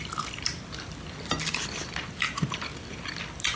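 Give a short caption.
Close-miked eating.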